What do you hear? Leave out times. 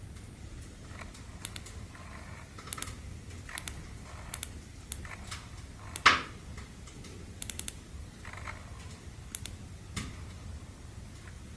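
Sofirn SP40 flashlight's side switch clicked over and over at an uneven pace, cycling the light through its brightness modes and off, with two louder knocks from handling the light.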